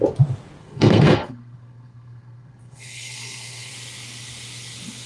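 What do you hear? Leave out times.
A single loud thump.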